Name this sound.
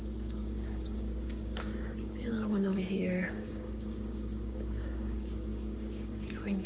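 hum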